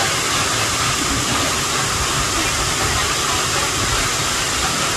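Waterfall running with a steady, even rush of water.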